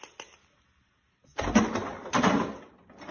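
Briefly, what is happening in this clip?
Kitchen handling noises: a few scattered clicks and clatters.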